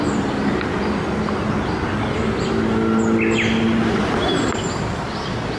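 Wild birds chirping and calling, with short high notes scattered throughout. A low steady hum comes in about halfway and fades before the end. Near the end there is one sharp click, the loudest sound.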